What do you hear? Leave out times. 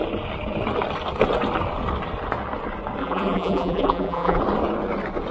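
Magnum Peak T7 hardtail electric mountain bike rolling over a rocky dirt trail: a steady rush of tyres on dirt and stones, with scattered clicks and knocks as the bike rattles over rocks.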